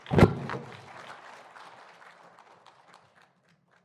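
Audience applause in a conference hall, a spread of many hand claps that fades away over about three seconds. A loud thump comes about half a second in.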